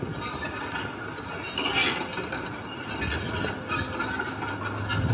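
Demolition debris clattering and clinking as a crawler excavator pulls at a collapsed timber and corrugated-metal structure, with the excavator's engine running underneath.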